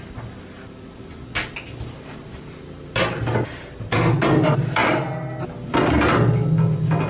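Metal wire shower caddy knocked and clinked as it is hung on its wall fittings against tile: a small click early, then from about two and a half seconds in several sharp clanks, each with a brief ringing trail.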